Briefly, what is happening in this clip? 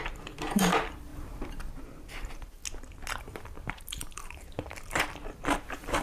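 Close-miked eating: crunching and chewing of crispy glutinous-rice battered sweet-and-sour pork.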